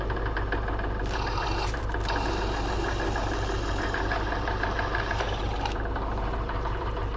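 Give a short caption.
Benchtop drill press motor running steadily while a small twist bit drills through thin sheet-metal plate, with a few brief scratchy bursts as the bit cuts.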